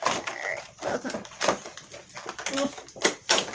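Clear plastic wrapping crinkling and crackling in irregular bursts as it is handled and pulled off a boxed planner.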